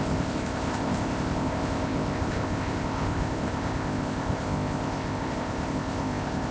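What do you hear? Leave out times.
Air conditioner running steadily: an even rush of blown air with a constant low hum.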